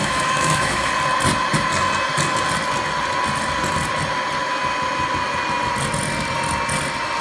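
Electric hand mixer running, its twin beaters working flour into a thick butter-and-egg biscuit dough in a steel bowl. The motor's steady whine sags slightly in pitch as the dough stiffens.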